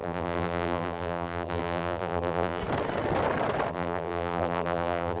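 A moving car's steady rush of wind and road noise, heard from inside the cabin, with wind on the microphone.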